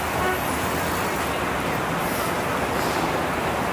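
City road traffic ambience: the steady rumble and hiss of many vehicles, with a few faint short horn toots.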